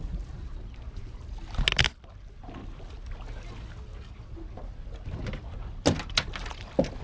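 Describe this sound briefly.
Steady low rumble of wind and water on a small fishing boat, with scattered knocks and clatters of gear.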